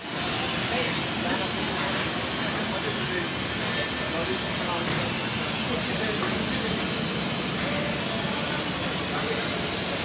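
Indistinct voices of people in the background over a steady rushing noise.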